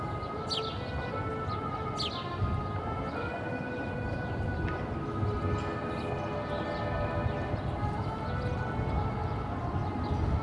Reuterstrasse: Balcony Recordings of Public Actions - Midday Busker
I heard a busker on the street, five floors down from my balcony, playing the accordion.
Only when he changed to the other side of the street, I could also see him.
He would usually play for people sitting in front of cafés and restaurants. The same tune every day, as soon as it gets warm. But now... in the empty street of Corona pandemic times, he wandered around, until someone in the house on the opposite side, from his balcony, threw some money inside a bag down to the street for him to take. Then he continued his walk.
Recorded on Sony PCM D100
Deutschland